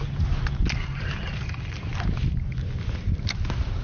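Small clicks and knocks from gear being handled in a plastic fishing kayak, the two sharpest about a second in and past the middle, over a steady low rumble of wind on the microphone.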